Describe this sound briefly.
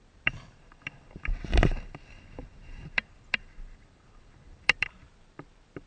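Close handling noise on a helmet camera as the downed rider moves about in the grass: scattered sharp clicks and knocks.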